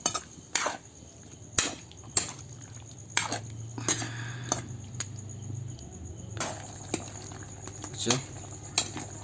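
A metal ladle scraping and knocking against a steel kadai as chicken curry is stirred, with irregular clacks about every half-second to second over a faint sizzle from the pan.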